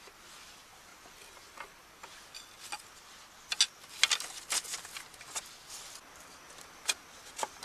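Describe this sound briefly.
Irregular light knocks, clicks and short scraping sounds of bamboo being worked by hand.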